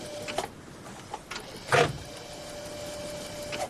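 Hydraulic pot hauler straining against a plastic lobster-pot rope that holds without breaking, a steady whine, with a brief loud knock about two seconds in.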